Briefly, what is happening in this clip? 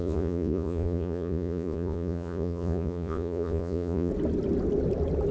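Aquarium water bubbling and gurgling steadily, a low, even sound with faint scattered ticks.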